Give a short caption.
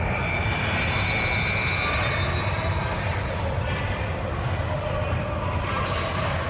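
Steady low rumble of a large, echoing indoor sports hall, with faint distant voices through it.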